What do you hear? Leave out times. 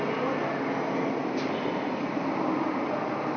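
Madrid Metro train standing at an underground platform, its steady running and ventilation noise filling the station.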